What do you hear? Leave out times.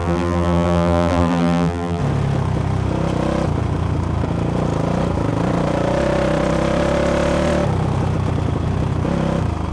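Dirt bike engine ridden hard, revving up and easing off in steps as it changes gear along a twisting trail. Loud and close.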